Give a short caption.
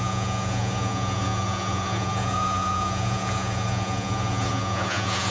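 Stepper motor driving a CNC milling machine's Y-axis table during homing, slowly searching for the linear encoder's index pulse: a steady electrical hum and whine with a faintly wavering higher tone.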